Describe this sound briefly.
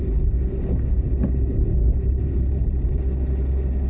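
Steady low rumble of a car driving, with scattered faint ticks.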